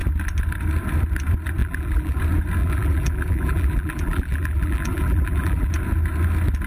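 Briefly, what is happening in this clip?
Steady wind rush and road rumble from a moving road bicycle, picked up by a GoPro Hero 2 mounted on the seat post. Heaviest in the low end, with the wind buffeting the microphone.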